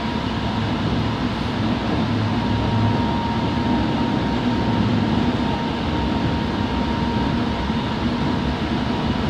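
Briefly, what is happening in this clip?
Kobe Municipal Subway Series 1000 train running at speed, heard from inside the car.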